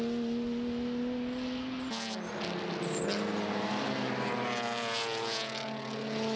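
A race car engine holding high revs at a steady pitch. After a cut about one and a half seconds in, several race car engines run together, their pitch dropping and then climbing again as they work through a corner.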